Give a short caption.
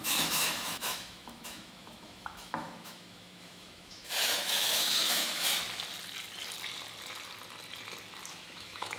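A run of kitchen sounds in steel cookware: water sloshing in a steel pot.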